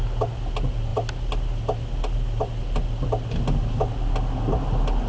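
Car turn-signal flasher clicking steadily, about three clicks a second, over the low hum of the engine, heard inside the cabin.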